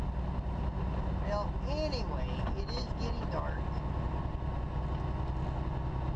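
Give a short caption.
Steady drone of a semi-truck's diesel engine and road noise heard from inside the cab while driving on the highway.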